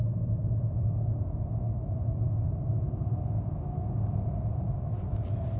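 A steady low rumbling drone with one thin, slowly wavering tone above it: an ominous soundtrack bed.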